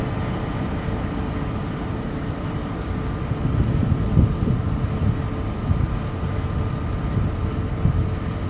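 Freight train of autorack cars rolling away into the distance, a steady low rumble of wheels on the rails.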